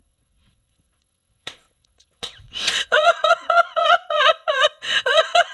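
A woman laughing hard into a close microphone. After a near-silent pause there is a sharp intake of breath, then high, squeaky laughter in quick pulses, about four a second.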